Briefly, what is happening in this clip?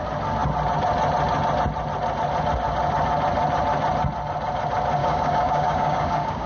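Freshly rebuilt VW EA111 1.0 four-cylinder petrol engine running rough on its first start, with scattered sharp pops. These are misfire shots ('tiros'), which the mechanic suspects come from spark plug wires fitted in the wrong order.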